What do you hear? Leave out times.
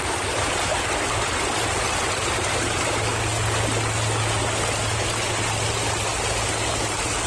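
Shallow creek rushing and rippling over gravel and pebbles, a steady, unbroken flow.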